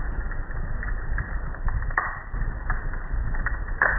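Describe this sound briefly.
Wood fire crackling.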